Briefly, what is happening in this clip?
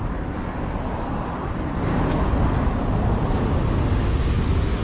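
Steady road traffic going by alongside, mixed with wind rushing on the microphone of a moving rider.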